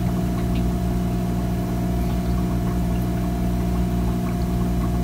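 Steady low background hum, with a few faint small ticks scattered through it.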